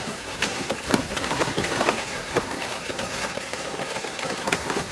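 Cycle rickshaw rattling and clattering as it is ridden along a street, with a steady rush of road noise and frequent small knocks throughout.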